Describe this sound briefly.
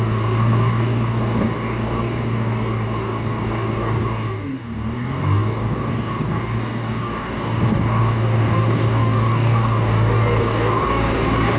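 Diesel engine of a JCB 3DX backhoe loader running steadily as it works its front loader bucket in loose earth.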